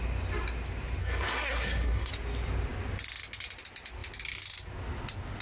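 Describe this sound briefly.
Ratchet of a band-type piston ring compressor clicking as it is tightened around a piston.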